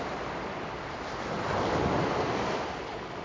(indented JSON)
{
  "title": "中澳沙灘, Hsiao Liouciou Island - The sound of waves",
  "date": "2014-11-01 16:45:00",
  "description": "Small beach, The sound of waves and tides, Yacht whistle sound\nZoom H2n MS +XY",
  "latitude": "22.35",
  "longitude": "120.39",
  "timezone": "Asia/Taipei"
}